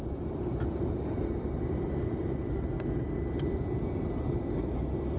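Steady jet airliner cabin noise in flight: a dense low rumble of engines and rushing air heard from a window seat over the wing, with a faint steady high whine above it.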